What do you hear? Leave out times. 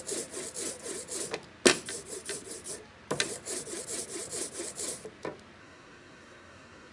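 A hand ink brayer is rolled quickly back and forth through tacky black letterpress ink on an ink slab, a loud, rapid rubbing that runs in close-spaced strokes.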